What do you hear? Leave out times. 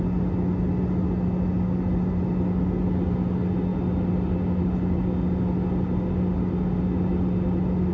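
Airbus A320-214's CFM56-5B jet engines and airflow heard inside the passenger cabin: a loud, steady drone with a constant low hum.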